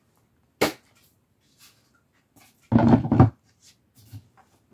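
Knocks and clatter of a flat-pack shelf's metal poles and wood-grain board being handled: a sharp click about a second in, then a louder cluster of knocks at about three seconds.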